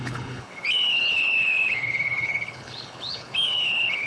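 A bird call, sounding twice: a clear whistled note sliding slightly down, then a short buzzy trill, first about a second in and again near the end.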